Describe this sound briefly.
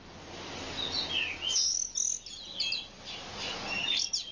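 Orange-headed thrush singing: a fast, varied run of whistles and chirps, one phrase after another with short pauses between.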